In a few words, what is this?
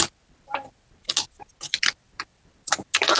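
clicks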